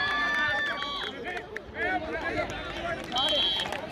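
Netball players shouting and calling out during play, with voices held on long notes in the first second, sharp taps from feet or the ball throughout, and a brief high, steady whistle-like tone near the end.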